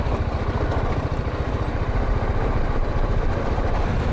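BMW G310GS motorcycle's single-cylinder engine running at low speed while riding over a gravel road, a fast low pulsing under a wash of road and wind noise, growing slightly louder.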